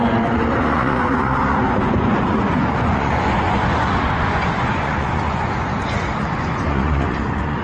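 Traffic on the street: a rush of car noise that swells and slowly fades as a car passes, under the last notes of group singing that end about one and a half seconds in.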